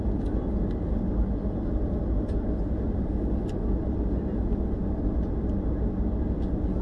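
Steady jet-airliner engine noise and low rumble heard inside the cabin as the plane rolls slowly on the ground before takeoff, with a few faint clicks.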